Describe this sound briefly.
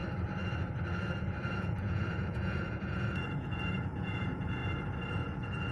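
A boat's engine running steadily.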